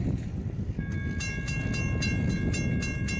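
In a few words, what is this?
crossing bell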